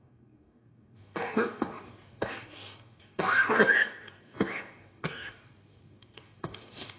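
A man's coughing fit: a run of harsh coughs, the strongest about three and a half seconds in, tailing off into a few weaker coughs.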